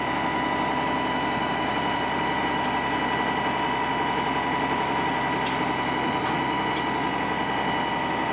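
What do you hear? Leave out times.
A 1998 Mack RD688S dump truck's diesel engine runs steadily, driving the hydraulic hoist as the dump body rises, with a steady high whine over the engine.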